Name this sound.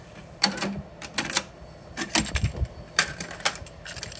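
cassette deck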